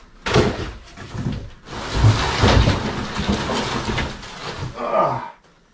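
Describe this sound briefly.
Cardboard bike box and foam packing scraping and rustling as a bicycle is pulled up out of the box.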